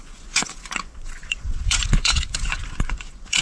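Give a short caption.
Loose gravel and rubble crunching and scraping under gloved hands as stones are raked and moved by hand, with irregular clicks of stones knocking together.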